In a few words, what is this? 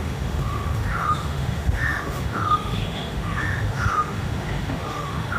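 bird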